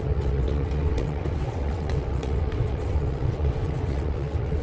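Shaving brush working lather over the face and jaw: soft brushing with faint scattered crackles. A steady low rumble and hum run underneath and are the loudest part.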